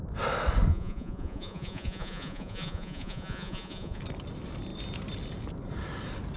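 Trad climbing rack of metal cams and carabiners clinking and jingling on the harness, a run of quick light clicks. Near the start comes one loud, hard exhale of breath.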